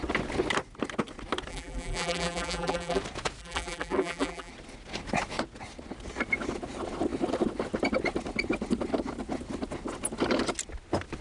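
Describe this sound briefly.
Hand screwdriver backing out the aftermarket Allen screws that hold a 1988 Ford Bronco's hard top.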